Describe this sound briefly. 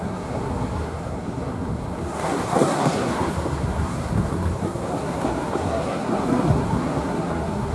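Sea water washing and lapping, with wind rumbling on the microphone.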